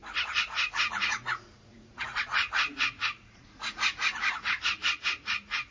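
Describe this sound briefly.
Javan mynas chattering.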